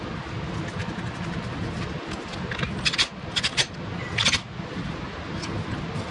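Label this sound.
hand tool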